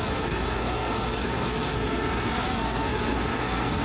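Steady background hiss with no distinct sounds in it: room tone or ambient noise.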